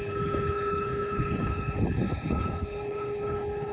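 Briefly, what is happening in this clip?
A motor running steadily: a low hum with a steady whine above it.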